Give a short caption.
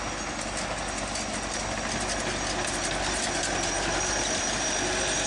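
Crawler tractor's diesel engine running steadily.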